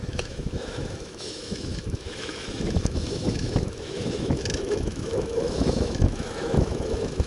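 Mountain bike with knobby tyres rolling over a loose dirt and rock trail: the tyres crunch and the bike rattles, with irregular knocks over bumps.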